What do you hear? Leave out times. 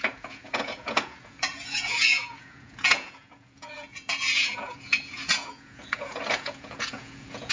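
Steel spatula pressing and scraping a roti against a hot griddle: irregular metal scrapes and clicks on the pan, with light sizzling from the cooking roti.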